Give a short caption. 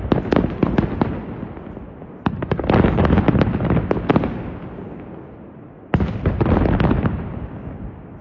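Aerial fireworks display.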